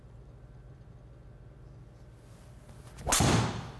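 Tour Edge EXS 220 three wood swung with a faint whoosh, then striking a golf ball off a hitting mat a little over three seconds in: one sharp, loud crack that dies away within about half a second. The strike sounds hot, a well-struck shot.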